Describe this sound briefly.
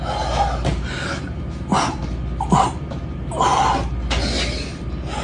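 A man breathing hard and gasping in short, noisy breaths from the exertion of a burpee-style exercise.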